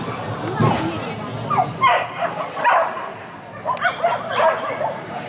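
A dog barking and yipping in short, high calls several times in a large echoing hall, over background voices.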